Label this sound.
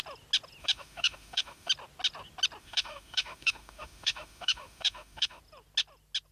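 prairie dog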